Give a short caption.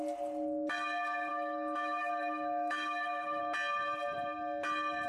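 Large bronze church bell swinging and ringing, heard close up from inside the belfry.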